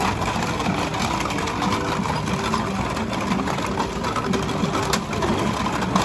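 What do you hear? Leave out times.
Motorised children's fishing-game table running: a small motor whirs steadily while the plastic fish on the turning pond clatter.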